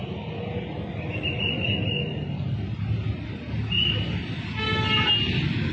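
Military bugles sounding faintly in the closing notes of a ceremonial bugle call, over a steady low background rumble, with a single short held note about four and a half seconds in.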